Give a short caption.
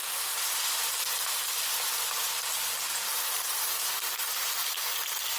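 Corn kernels and mayonnaise sizzling in a square pan on an induction cooker, a steady hiss broken by frequent sharp clicks of a spoon stirring against the pan.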